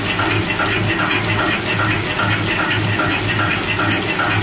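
Horizontal flow-wrap packing machine wrapping Play-Doh sticks, running with a steady hum and hiss and a regular beat of about two and a half a second as it cycles pack after pack.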